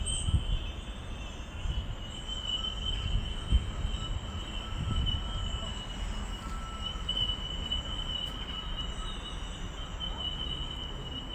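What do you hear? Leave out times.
A steady high-pitched whine, wavering slightly in pitch, over a low outdoor rumble with a few soft thumps.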